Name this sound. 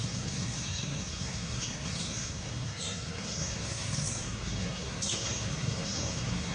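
bird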